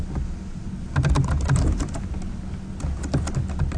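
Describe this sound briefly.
Computer keyboard typing: irregular runs of keystrokes with short pauses, over a steady low hum.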